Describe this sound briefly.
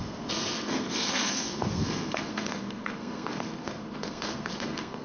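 Cardboard tablet box being opened by hand.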